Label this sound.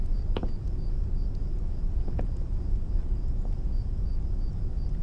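cricket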